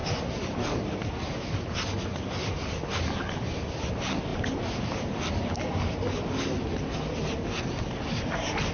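Footsteps and the rubbing of a handheld phone as it is carried on a walk: irregular light clicks and scrapes over a low, steady background hum.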